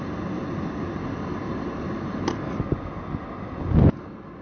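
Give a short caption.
Steady road and engine noise heard from inside a moving car's cabin.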